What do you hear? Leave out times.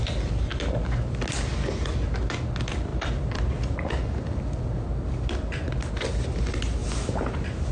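Thin plastic Arrowhead water bottle crackling and clicking as it is squeezed and its screw cap is handled.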